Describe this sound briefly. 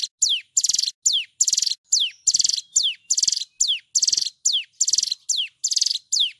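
Male ciblek gunung, a mountain prinia, singing loudly.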